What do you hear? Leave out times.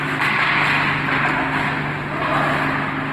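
Ice hockey play: skate blades scraping and carving the ice in repeated hissing strokes.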